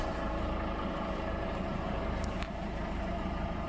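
Inboard engine of the motorboat Barbara, an old crew boat, running steadily while the boat is under way.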